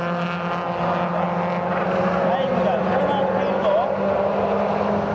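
Mazda Roadster race cars' engines running on the circuit, a continuous mix of several cars with pitch repeatedly rising and falling as they rev and pass.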